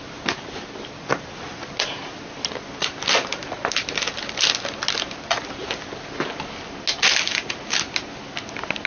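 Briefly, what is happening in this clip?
Osechi box tiers handled and set down on a cloth-covered table.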